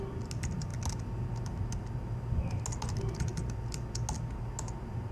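Typing on a computer keyboard: irregular keystrokes, with a steady low hum underneath.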